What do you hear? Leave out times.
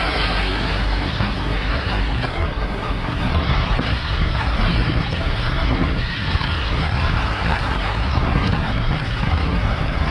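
Heavy rain pouring in a strong wind: a dense, steady hiss over a low rumble of wind on the microphone.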